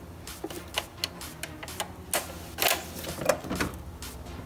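Clicks and clatter of plastic hose fittings being worked loose with a screwdriver and an engine hose being pulled free. Scattered light ticks, then a few sharper clicks between about two and a half and three and a half seconds in.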